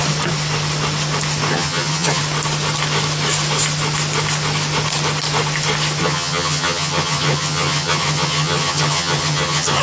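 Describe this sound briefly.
Flat-coated retriever mother panting steadily while her three-day-old puppies nurse against her, with faint clicks throughout.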